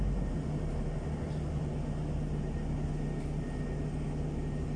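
Interior of a NefAZ 5299.40 city bus under way: steady engine and road noise, with a low steady drone coming in about half a second in.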